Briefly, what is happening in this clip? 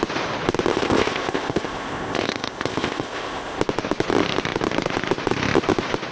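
Aerial fireworks going off in a dense, continuous barrage of shell bursts and crackling.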